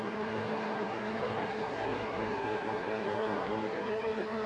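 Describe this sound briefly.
JNR 185 series electric train running, heard from inside the motor car: the MT54 traction motors and their gearing give a steady multi-tone whine over the rumble of the wheels on the rails. The pitch holds level throughout, as at a constant speed.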